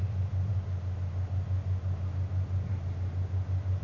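A steady low hum that holds unchanged throughout.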